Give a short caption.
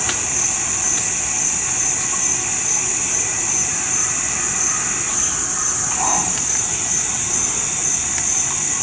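Chorus of summer insects: a steady, high-pitched drone with a fast, even pulse, with a few faint calls and clicks over it.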